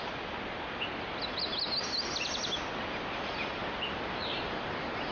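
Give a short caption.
Small songbirds singing over a steady rushing background noise, with repeated rapid high trills and short chirps scattered through.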